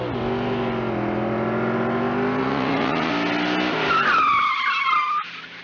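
Car engine revving, its pitch swinging up and down and then climbing slowly. About four seconds in, a burst of tyre screeching lasts just over a second, then the sound drops away.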